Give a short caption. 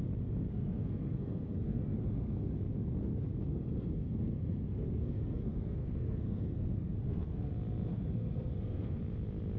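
Small-displacement mini motorcycle engines running on the move under heavy wind buffeting on the microphone.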